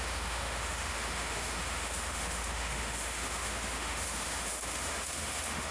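Low, steady engine drone of a river passenger ship passing close by, with a few light clicks near the end.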